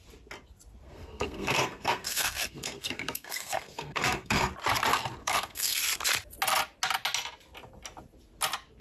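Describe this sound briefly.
Small plastic sewing supplies being handled.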